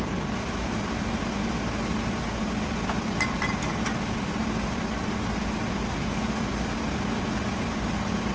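A steady low mechanical hum, with a few light metal clicks from handling the drum brake's shoe adjuster parts.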